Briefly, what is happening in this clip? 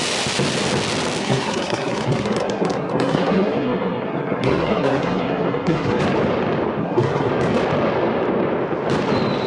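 Many fireworks going off at once: a dense, unbroken din of bangs and crackling.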